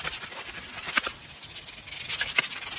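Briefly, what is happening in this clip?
A small scrubber brushing the grimy vinyl seat back of a 1970 Buick GS in two spells of scratchy strokes.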